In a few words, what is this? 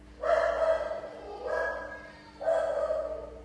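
pet animal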